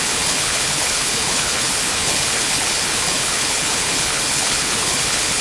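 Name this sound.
static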